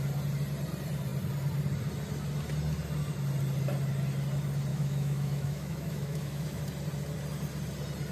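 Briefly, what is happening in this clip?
A running engine off to the side, a steady low drone with a constant pitch. A few faint metal clicks from a hand wrench come and go over it.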